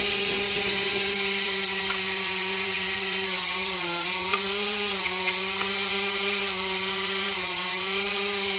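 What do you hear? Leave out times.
Cook's 3238 band sawmill running on its 35 hp gas engine while the blade cuts through a log. A steady engine hum sags in pitch briefly several times as the cut loads it, with a hiss of the blade in the wood over it.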